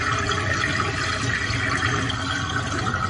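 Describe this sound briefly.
Water swirling down the drains of a stainless steel double kitchen sink, a steady rushing of draining water.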